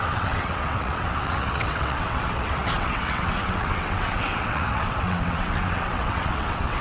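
Dusk wetland ambience: a steady, high-pitched insect trill over a constant hiss, with short faint bird chirps scattered throughout.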